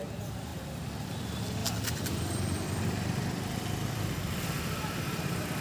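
Steady low rumble of a running engine or nearby street traffic, with a few short sharp clicks about two seconds in.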